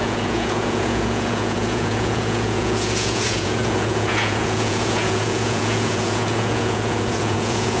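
Steady drone of heavy construction machinery running at constant speed, a deep even hum with fainter higher tones over it. A few short hissing bursts come through in the middle.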